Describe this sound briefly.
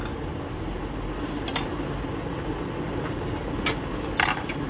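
Scattered sharp clicks and clacks of hard plastic inkjet-printer parts being handled as the ink tubes are pulled free.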